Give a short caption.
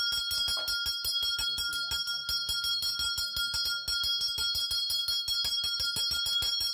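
Puja hand bell rung rapidly and without pause.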